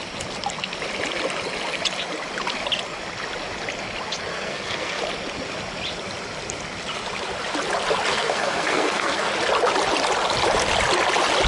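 Creek water running and babbling over a shallow riffle, growing louder a little past halfway, with a brief low thump about three-quarters of the way through.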